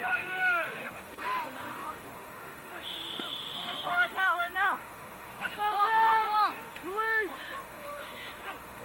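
Lacrosse players shouting and calling to each other on the field during play, several raised voices heard at a distance. A steady high tone lasting under a second comes in about three seconds in.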